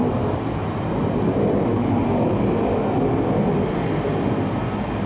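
Jet airliner noise: a steady, loud rumble that swells a little partway through.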